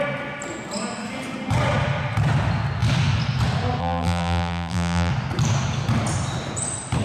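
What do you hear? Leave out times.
A basketball bouncing on a gym court with sneakers squeaking, echoing in a large hall.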